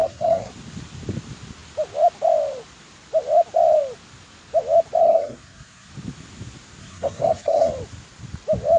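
Spotted dove cooing: a phrase of two short notes followed by a longer falling note, repeated six times at irregular gaps of one to two seconds.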